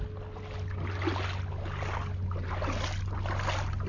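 Bare feet wading through shallow water, splashing about every half second, over a steady low rumble of wind on the microphone.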